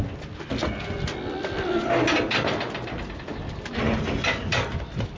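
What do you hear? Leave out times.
Dairy-beef steers mooing again and again, in several long drawn-out calls spread across the stretch, with knocks and rattles in between from steel pipe gates.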